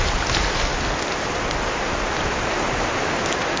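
Steady hiss of surf washing up the beach, with a few faint ticks about a second in and near the end.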